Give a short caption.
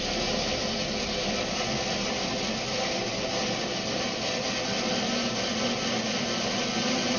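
Band saw running steadily, its blade ripping along a wooden board as it is fed through.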